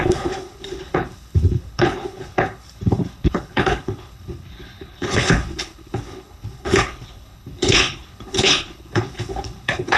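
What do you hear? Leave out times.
Kitchen knife cutting a peeled potato into cubes on a wooden cutting board: irregular knocks of the blade striking the board, with short pauses between runs of cuts.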